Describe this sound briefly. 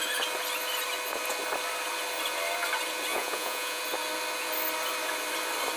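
Graphite pencil scratching and shading on drawing paper, with scattered small clicks and short squeaks, over a steady background whine.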